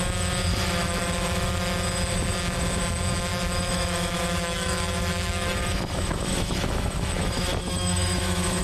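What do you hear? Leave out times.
DJI Phantom quadcopter's electric motors and propellers whirring steadily, heard close up through the camera it carries, as it hovers low and sets down on the grass.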